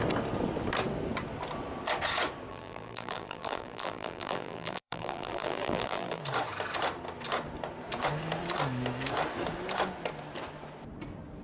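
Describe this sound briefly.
Piaggio Fly 125 scooter being kick-started over and over: a run of sharp mechanical clacks and rattles from the kick-start lever and gear as the engine is turned over without firing.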